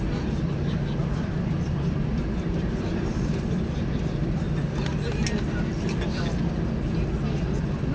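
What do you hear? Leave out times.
Steady cabin noise inside an Airbus A319 taxiing after landing: a constant low engine hum and airflow drone, with indistinct passenger voices underneath.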